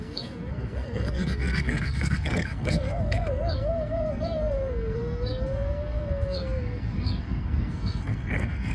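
A dog whining: a long, wavering whine that warbles up and down, breaks off about one and a half seconds in, starts again a second later and fades out around six and a half seconds in. A bird repeats a short high chirp every second or so.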